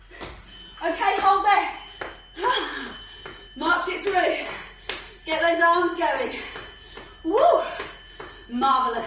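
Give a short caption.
A woman's voice, out of breath during a burpee set.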